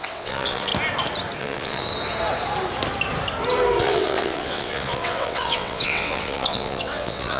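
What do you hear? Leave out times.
Live basketball game sound in a gym: a ball dribbling and bouncing on the hardwood court in quick sharp knocks, with indistinct voices of players and spectators and an echoing large hall.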